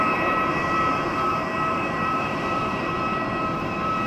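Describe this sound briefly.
Steady turbine whine from jet airliners on the apron.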